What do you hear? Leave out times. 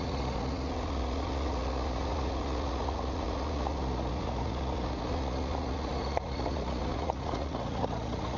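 Motorcycle engine running at a steady low speed on a gravel road.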